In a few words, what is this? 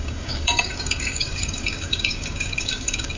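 pouring liquid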